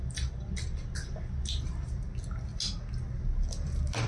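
A person eating by hand, wet mouth clicks and smacks while chewing, a string of short sharp clicks with the loudest about four seconds in as a mouthful of mustard greens goes in. A steady low hum sits underneath.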